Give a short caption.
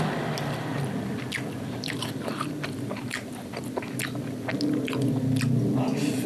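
Close-miked chewing and biting of a mouthful of fried rice, with many sharp crunchy clicks throughout.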